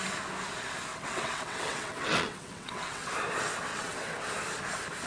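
Two soapy sponges squeezed and rubbed by hand in a foam-filled sink, with one louder squeeze about two seconds in.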